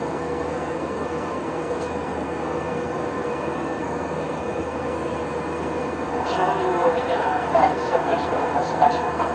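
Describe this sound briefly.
Steady cabin noise of an Airbus A319 airliner in flight: an even rush of engine and airflow noise with a constant hum.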